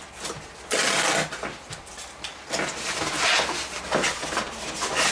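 Cardboard mailer package being torn open and handled, with a louder burst of cardboard noise about a second in and softer rustling and scraping after it.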